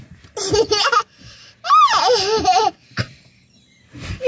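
A toddler laughing in two high, squealing bursts, then a woman starting to laugh in short, even ha-ha pulses near the end.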